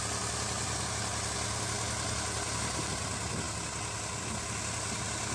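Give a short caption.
Tractor engine running at a steady speed while it drives a tube-well water pump through a belt-and-pulley shaft, with a continuous low hum.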